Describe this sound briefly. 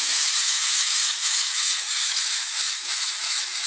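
Boiled broccoli florets sizzling in hot duck fat in a nonstick frying pan: a steady crackling hiss of sauteing.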